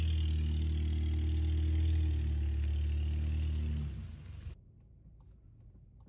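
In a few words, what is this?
car engine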